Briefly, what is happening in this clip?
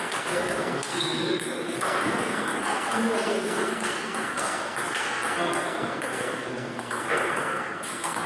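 Table tennis ball clicking against paddles and the table in repeated rallies, with people talking in the background.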